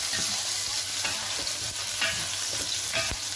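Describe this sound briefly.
Minced garlic sizzling in hot oil in a pan, with a spatula stirring and scraping it in light clicks.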